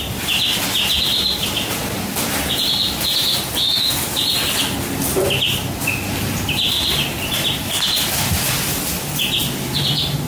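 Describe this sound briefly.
Ducklings peeping: many short, high peeps in quick runs of two to four, with a few faint clicks between them.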